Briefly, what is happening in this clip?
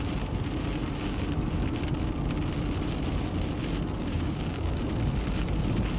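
Rain pelting the windshield and body of a moving car, heard from inside the cabin as a dense, steady patter of drops over continuous road and tyre noise.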